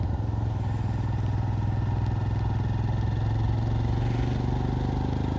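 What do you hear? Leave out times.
Royal Enfield Himalayan's single-cylinder engine running steadily under way, heard from the rider's seat.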